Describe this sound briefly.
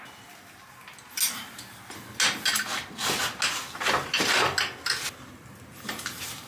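Workshop handling noises: rubbing and scraping with many scattered clicks and knocks.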